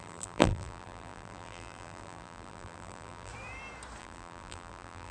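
A house cat meowing faintly behind a window pane, several short calls that rise and fall in pitch. A single loud thump about half a second in.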